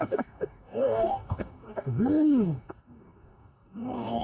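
Men gagging and retching with coughs and throat clearing, in separate bursts, the loudest a long drawn-out retch about two seconds in: a reaction to the stench of an opened can of fermented herring.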